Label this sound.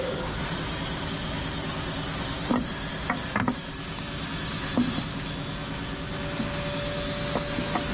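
machine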